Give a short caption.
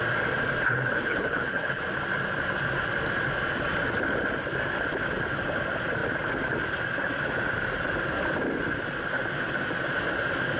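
2015 Jeep Wrangler Rubicon driving over sand, heard from a camera under the front suspension: a steady drone of engine and running gear with wind noise.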